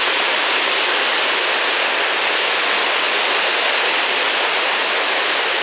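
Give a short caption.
Steady rushing hiss of water falling in a cascade, even and unbroken.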